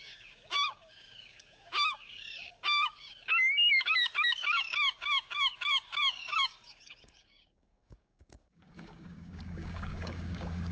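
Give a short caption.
Bird calls: a few single calls.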